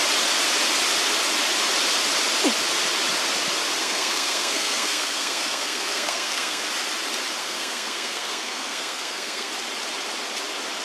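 Steady, even outdoor background hiss that slowly gets quieter. A single brief faint chirp about two and a half seconds in.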